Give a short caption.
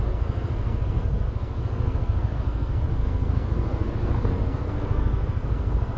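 Motorcycle running on the move, with wind rumbling on the microphone.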